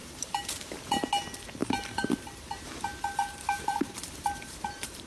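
A goat biting and chewing a berry-laden vine held out by hand: crisp crunching and snapping of stems and berries, with short ringing clinks scattered throughout.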